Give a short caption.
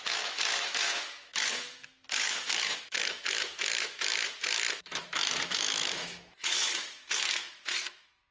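Cordless impact driver running in a string of short bursts with a couple of pauses, hammering bolts loose on a steel lawn mower chassis.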